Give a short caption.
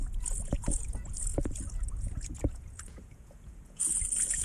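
Speckled trout thrashing and splashing at the surface beside a kayak as it is played on a topwater lure: irregular splashes and water slaps against the hull.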